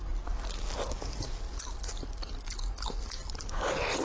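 Close-miked eating sounds of soft red-braised pork: scattered small wet clicks of mouth and chewing, then a louder, longer wet bite a little before the end.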